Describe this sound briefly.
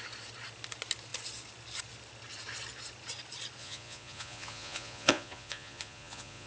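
Soft rubbing and rustling of paper strips being handled and laid onto a cardboard box.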